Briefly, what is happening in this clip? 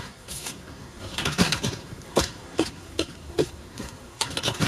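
Knife chopping on a cutting board in irregular, sharp strokes, the food cut into big pieces rather than fine, over background voices.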